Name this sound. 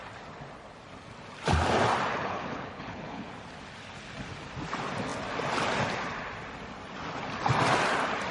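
waves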